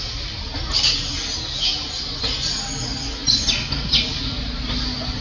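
Short, high-pitched chirping calls, six or seven of them spaced unevenly over a few seconds, over a faint low hum.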